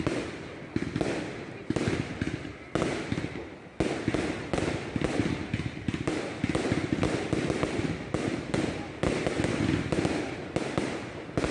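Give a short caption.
Fireworks display.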